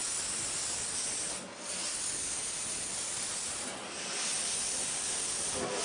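Beyer Peacock steam locomotive venting steam from its open cylinder drain cocks: a loud, steady hiss that dips briefly twice.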